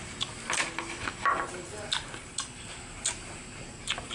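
Crisp, unripe Indian mango being chewed close to the microphone: a series of sharp crunches, roughly one every half second to second.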